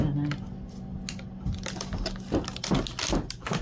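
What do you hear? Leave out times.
Clear plastic candy tray crackling and clicking as it is handled.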